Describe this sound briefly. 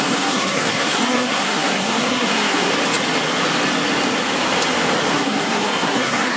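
New Holland CR 9090 combine harvester running close by.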